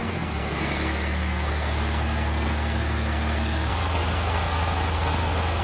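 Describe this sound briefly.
Turbocharged 5.9 L Cummins diesel in a 2005 Dodge Ram pickup, heard first running steadily under way.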